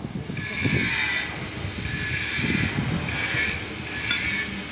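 A steady, hissing machine noise starts just after the beginning and keeps going, rising and falling a little, with a couple of low thuds under it.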